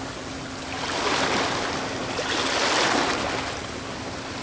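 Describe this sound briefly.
Ocean surf washing in and drawing back in slow swells.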